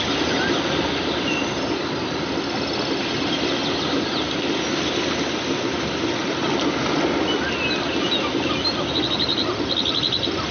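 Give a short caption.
Outdoor ambience.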